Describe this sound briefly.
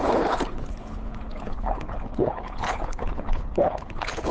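Noodles slurped in three long, wet pulls, with short clicks and chewing sounds between them.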